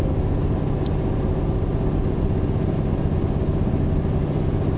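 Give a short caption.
A KiHa 147 diesel railcar under way, heard from inside the passenger car: its DMF15HSA diesel engine drones steadily under the rumble of wheels on rail.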